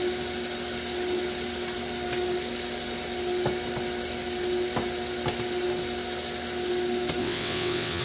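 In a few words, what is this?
stirrer motor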